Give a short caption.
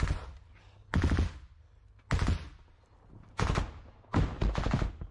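Close gunfire.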